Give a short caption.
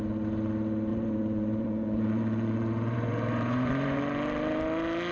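Ferrari FF's V12 heard right at the tailpipes of its Tubi Style valved exhaust while driving: the engine note climbs and drops back sharply several times as the car accelerates and eases off.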